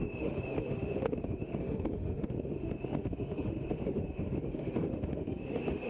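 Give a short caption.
Road-speed wind buffeting a motorcycle-mounted microphone, with the BMW K1600 GTL's inline-six engine running steadily underneath while cruising. A steady high-pitched whine sits above the wind throughout.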